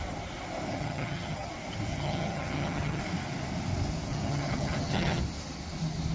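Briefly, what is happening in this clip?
Steam saddle-tank locomotive in the shed yard.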